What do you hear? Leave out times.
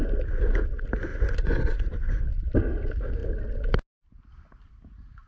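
Loud rushing water and wind noise with a low rumble.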